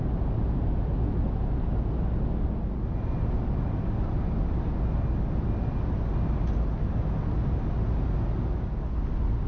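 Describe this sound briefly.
Machinery noise of the Taiheiyo Ferry Kitakami heard from the open deck: a loud, steady hum with a rushing hiss.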